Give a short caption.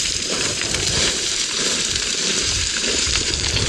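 Footsteps crunching and sliding down loose scree, a continuous crackling hiss of shifting stones with many small clicks.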